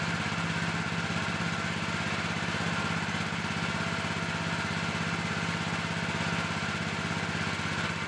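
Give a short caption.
Engine of the machine working the lifting bucket, idling steadily with an even low hum.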